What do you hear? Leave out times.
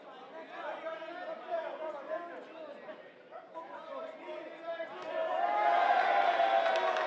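Spectators in a hall shouting and cheering, many voices overlapping.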